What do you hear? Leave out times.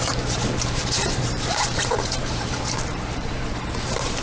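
Stiff cardboard football trading cards sliding and flicking against one another in gloved hands: scattered short, papery scrapes and ticks over a steady low electrical hum.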